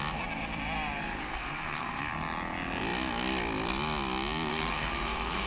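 Motocross dirt bike engine revving up and down over and over as the throttle is worked, with a heavy low rumble of wind on the microphone.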